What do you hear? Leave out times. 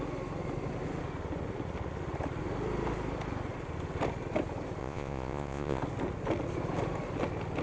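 Motorcycle engine running while riding over a rough, wet, potholed dirt road. The pitch rises and falls with the throttle, and frequent knocks and rattles come from the bumps.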